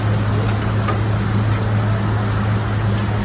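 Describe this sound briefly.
Steady low electrical hum with a few sharp clicks and taps as the metal wafer irons and a batter ladle are worked.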